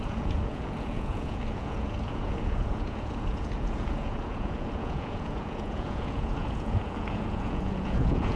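Wind buffeting the microphone of a camera on a moving bicycle: a steady low rumbling noise, with a stronger gust near the end.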